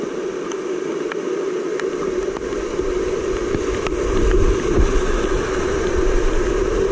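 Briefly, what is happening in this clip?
Whitewater rapids rushing around a kayak, heard up close, with scattered small ticks of splashing water.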